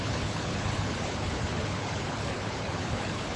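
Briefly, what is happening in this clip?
Steady rushing noise of ocean surf, with a few faint high chirps scattered through it.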